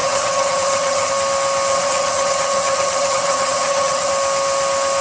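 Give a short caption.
Vacuum cleaner drawing air through a hose to drive a LEGO Technic vacuum engine with oscillating pistons: a steady high whine over an airy hiss.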